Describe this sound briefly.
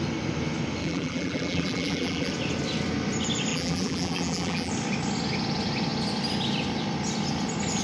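Outdoor ambience: a steady low background hum with small birds chirping.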